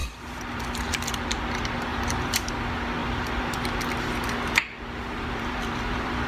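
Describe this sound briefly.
Steady hum of a fan-like appliance with a faint held tone, under a few light clicks and taps as an egg is separated by hand over a glass bowl.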